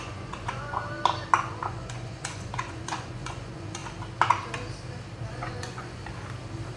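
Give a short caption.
Utensil clinking and tapping against a ceramic bowl and frying pan as chopped onion and garlic are scraped into the pan: a series of sharp, irregular clicks.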